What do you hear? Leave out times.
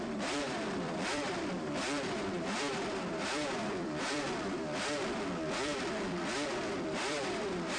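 Honda 247cc six-cylinder racing motorcycle engine being revved on the spot, loud.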